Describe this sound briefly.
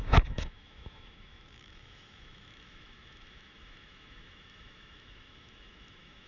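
Steady rush of water pouring over a low river dam.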